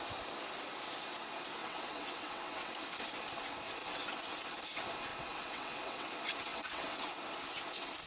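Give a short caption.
Two dogs, a Siberian husky and a Rottweiler puppy, scuffling in play: paws and claws scraping and clicking on concrete and lava rock.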